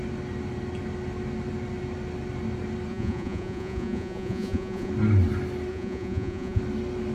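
Steady electric hum of a running kitchen appliance, carrying a couple of steady tones. About five seconds in comes a short, low hummed "mm" from someone chewing food.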